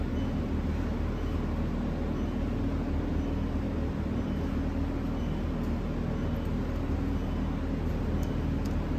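Steady low mechanical hum of running machinery, with a few faint light clicks near the end as the metal bobbin case is handled.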